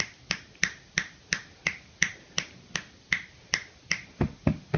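Fingers snapping in a steady run of about three snaps a second, quickening near the end: a person calling a cat.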